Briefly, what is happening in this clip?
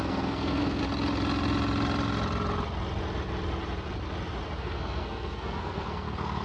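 Vincent 1000cc V-twin motorcycle engine running through an open straight-through exhaust while being ridden.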